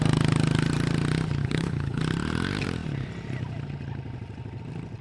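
Pit bike engine running close by, then fading steadily as the bike rides away. Its pitch wavers with throttle changes about one and a half to two and a half seconds in.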